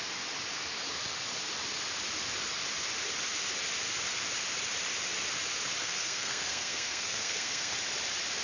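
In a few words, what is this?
waterfall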